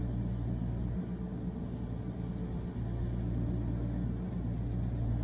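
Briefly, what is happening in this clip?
Yanmar SV40 mini excavator's diesel engine running steadily.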